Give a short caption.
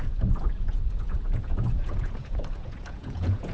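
Water splashing and lapping against the hull of a Melonseed skiff under sail, in many irregular small slaps, over a steady low rumble of wind on the microphone.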